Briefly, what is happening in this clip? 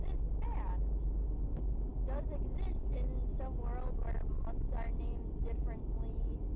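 Steady low rumble of a car driving, heard inside the cabin, under continuous talking.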